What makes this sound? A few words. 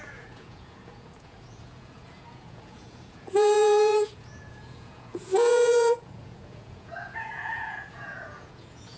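reed valve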